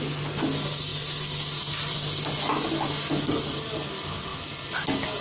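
Grated beetroot sizzling in a hot kadai, with a few clinks and scrapes of a spoon against the pan. The sizzle eases off a little toward the end.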